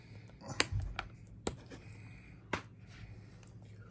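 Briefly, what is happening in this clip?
Fingernails picking and scratching at a security sticker on a plastic DVD case, with several sharp clicks and taps against the case and one dull thump.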